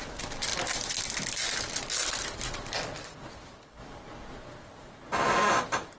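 Foil wrapper of a trading-card pack crinkling and tearing as the pack is opened, loudest about two seconds in, followed by a short rustle near the end.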